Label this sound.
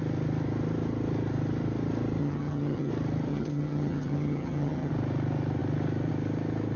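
ATV engine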